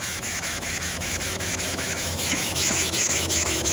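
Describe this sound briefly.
A magic eraser sponge being scrubbed hard back and forth over a wet, mildewed boat seat in rapid, even strokes.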